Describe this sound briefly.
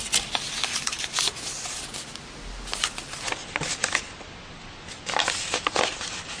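A strip of paper being folded and creased by hand: faint, irregular rustling and crinkling of the paper, with a few sharper crackles.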